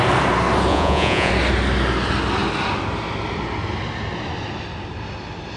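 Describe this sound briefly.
A military fixed-wing aircraft flying past low overhead.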